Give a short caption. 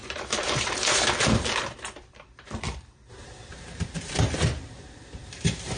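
Hands squeezing and turning wet cooked noodles in a plastic colander, a dense rustling handling noise.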